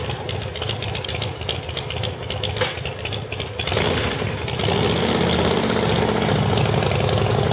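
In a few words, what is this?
motorcycle engine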